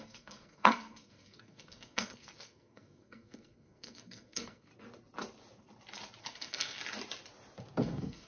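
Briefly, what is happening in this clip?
Plastic packaging and bottles being handled and crinkled while sorting recycling, with scattered clicks and knocks.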